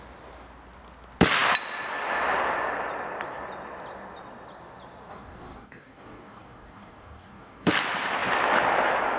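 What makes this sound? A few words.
shotgun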